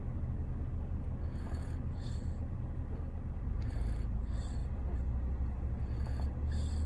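Steady low rumble of a car cabin, with a sleeping toddler's soft breathing heard as faint paired breaths about every two seconds.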